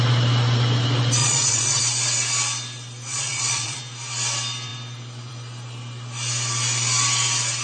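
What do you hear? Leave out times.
Table saw switched on: its motor comes up to speed with a sudden steady hum.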